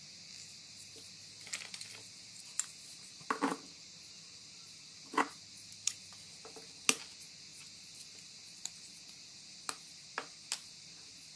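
Handling noise: about a dozen light, irregular taps and clicks as a plastic LED bulb is held, laid on a wooden workbench and turned in the hands, over faint steady hiss.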